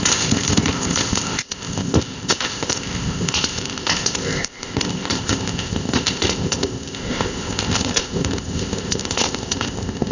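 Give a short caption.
Wood campfire crackling and popping, with many irregular sharp snaps over the low steady sound of the burning fire.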